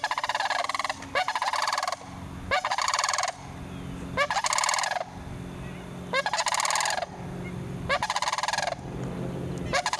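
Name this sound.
crane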